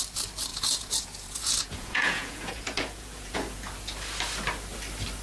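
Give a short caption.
Scattered light clicks and knocks of plastic game pieces and a die on a Mensch ärgere Dich nicht board.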